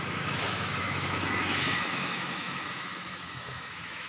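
A motor vehicle passing, its engine and road noise building to a peak a second or two in and then slowly fading away.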